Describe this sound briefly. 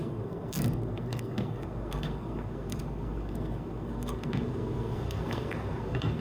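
Small handling sounds of a nylon cable tie being threaded and fastened around an ESC on a plastic drone frame arm: scattered light clicks and plastic ticks.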